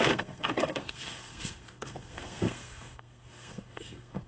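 Handling noise while working on a car's plastic wheel-arch liner with hand tools: loud rustling and scraping in the first second, then quieter scattered clicks and taps.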